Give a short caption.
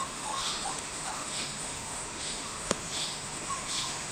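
Steady rain falling on flooded fields and open water.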